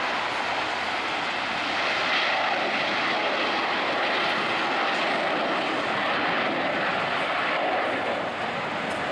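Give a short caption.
Boeing 777-300ER's twin GE90-115B turbofans at takeoff thrust as the jet lifts off and climbs out.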